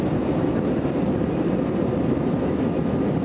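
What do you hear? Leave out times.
Steady cabin noise inside an Airbus A320-214 climbing out, heard from a window seat over the wing: the rush of airflow and the hum of its CFM56-5B engines, with a faint steady tone.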